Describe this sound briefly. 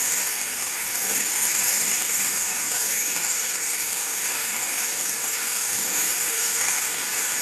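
Shielded metal arc welding with a 3/32" E6010 electrode at 80 A DCEP on mill-scaled mild steel plate.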